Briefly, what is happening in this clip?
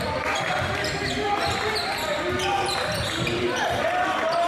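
A basketball bouncing on a hardwood gym floor during live play, with the hollow echo of a large gym.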